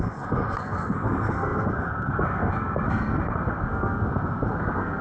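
Passenger train running along the track, heard from inside the coach: a steady rumble with many short, irregular rattles and knocks.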